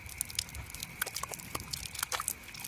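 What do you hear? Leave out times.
Yellow Labrador retriever snapping and chomping at a stream of water from a hose, with water pattering and dripping as it bites.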